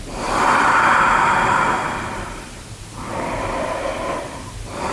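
A woman breathing slowly and deeply, faint: three long breaths, each a soft rush of air lasting one to two seconds.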